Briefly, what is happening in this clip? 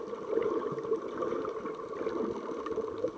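Muffled underwater water noise picked up by a submerged action camera: a steady dull wash with scattered small clicks and knocks.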